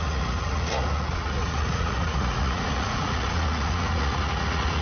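Combine harvester's diesel engine running steadily with a low hum, with one sharp click about a second in.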